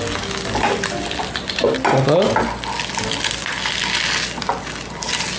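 Eggs sizzling in a nonstick frying pan while a plastic spatula scrapes under them and flips them over easy, with a louder scrape a little after one and a half seconds in.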